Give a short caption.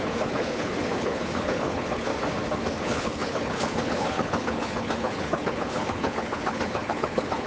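Escalator running, a steady mechanical hum dense with rapid clicking from the moving steps.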